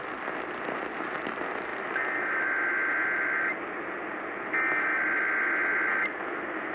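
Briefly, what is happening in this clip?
Emergency Alert System data bursts played through a portable AM radio's speaker over steady radio hiss.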